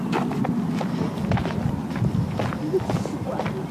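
Footsteps on a dirt path: a faint, uneven series of separate steps, about two a second.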